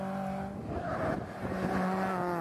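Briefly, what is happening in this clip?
Rally car engines running at high revs as several small rally cars pass in turn, a Peugeot 106 among them.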